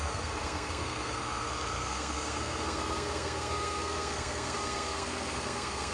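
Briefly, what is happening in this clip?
Radio-controlled hydraulic wheel loader, a Bruder Liebherr L574 with a MAGOM HRC hydraulic conversion, running with a steady engine-idle sound.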